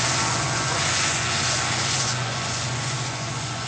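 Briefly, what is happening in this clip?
A GT22 diesel-electric locomotive's EMD two-stroke V12 diesel engine running with a steady hum as it moves away, slowly getting quieter, over the rumble of freight wagons rolling past on the rails.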